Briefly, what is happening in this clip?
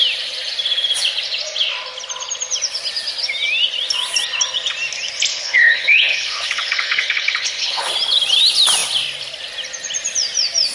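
Several songbirds singing at once: a dense, unbroken chorus of trills, whistled glides and rapidly repeated notes.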